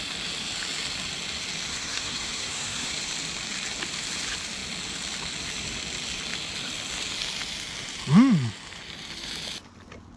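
Bratwursts sizzling in a pan over a small gas-canister camping burner, a steady hiss. Near the end comes a short hummed 'mmh' that rises and falls, then the sizzling stops suddenly as the burner is turned off.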